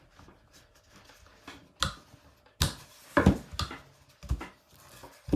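Wrap dough being rolled out with a plastic bottle as a rolling pin on an oilcloth-covered table: irregular knocks and thumps of the bottle against the table, starting about two seconds in after a few light ticks.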